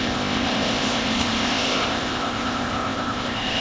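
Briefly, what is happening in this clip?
Diesel engine of a crawler excavator running steadily under load as it works a tilting sheet pile driver attachment, handling a steel sheet pile. Faint high tones come and go, and there are three brief knocks.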